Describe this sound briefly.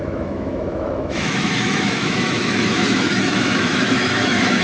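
Workshop machinery: a steady hum.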